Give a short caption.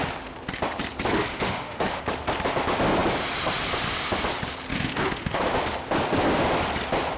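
Pyrotechnic fireworks display: a dense, continuous barrage of launches, bangs and crackling from shells and comets being fired, loud throughout.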